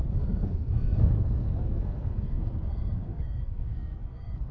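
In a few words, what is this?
beeps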